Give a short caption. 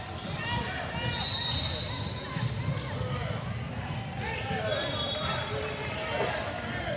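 Basketball bouncing on a hardwood gym floor during play, with voices of players and spectators calling out over it.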